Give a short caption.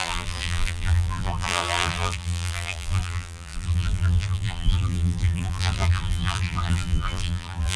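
Water sloshing and trickling.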